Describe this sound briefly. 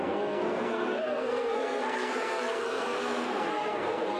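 A field of sprint car engines running flat out, several at once, their pitches weaving up and down against each other as the cars race past.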